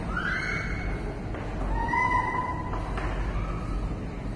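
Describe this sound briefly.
Chalk squeaking against a blackboard during writing: four short, high squeals, each holding roughly one pitch.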